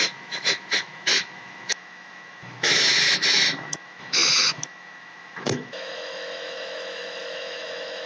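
A run of short, breathy whispered voice sounds and gasps, including a whispered "cállate". About five seconds in comes a sharp click, then a steady electrical hum with a low buzzing tone from a refrigerator running.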